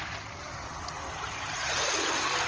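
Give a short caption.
Small, gentle waves lapping on a pebbly sand shore.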